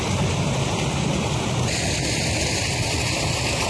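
Steady rush of a small stream's flowing water, with a low rumble of wind on the microphone.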